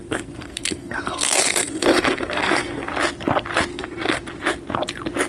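Close-miked biting and crunching of a panipuri, the crisp fried puri shell filled with spiced pani, followed by chewing. The loudest crunches come about one and one and a half seconds in.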